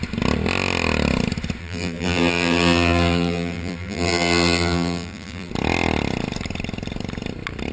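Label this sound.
dirt bike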